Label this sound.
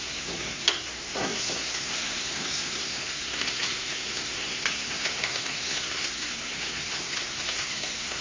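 sizzling food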